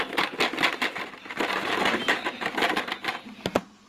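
Close handling noise: rapid crackling and clattering of hard plastic being handled against the microphone, ending in two sharp clicks near the end.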